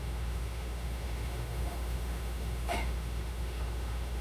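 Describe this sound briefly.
Butter sizzling steadily on a hot grill as burger buns toast, with a few brief light knocks scattered through.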